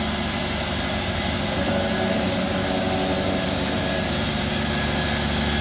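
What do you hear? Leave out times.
Diesel engine of a heritage railway vehicle running.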